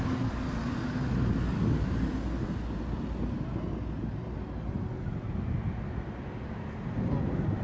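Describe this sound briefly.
City street traffic: cars and a bus running past close by, a continuous low engine and tyre rumble that swells several times as vehicles go by.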